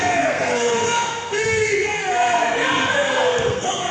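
A basketball being dribbled on a hardwood gym floor during a game, with players and spectators shouting throughout.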